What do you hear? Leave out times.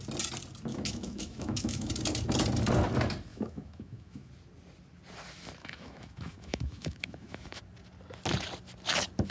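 Rumbling and knocking from a plastic wheeled trash bin being handled and moved over concrete.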